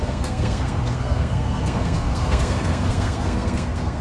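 Alexander Dennis Super Pointer Dart single-deck bus cruising at speed, heard inside the cabin: a steady low engine drone with road noise, and a few light rattles from the interior.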